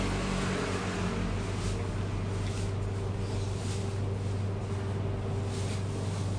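Steady low engine hum of road traffic, like a large vehicle idling close by, running evenly throughout. A few faint clicks, like metal chopsticks against a steel bowl, sit on top.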